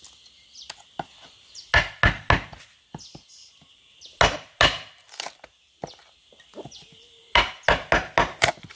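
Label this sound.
mallet and chisel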